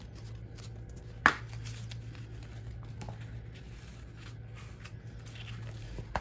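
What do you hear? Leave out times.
Watercolour-painted paper being folded accordion-style and creased by hand: soft rustling with scattered sharp taps and clicks.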